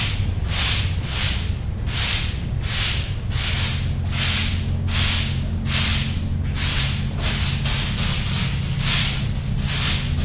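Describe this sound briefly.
Short-handled broom sweeping a concrete floor.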